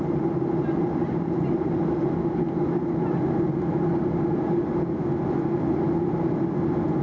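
Steady cabin drone inside a Boeing 737-800 in flight, heard over the wing: the CFM56-7B turbofan engines and the rushing air merge into an even roar with a constant low hum.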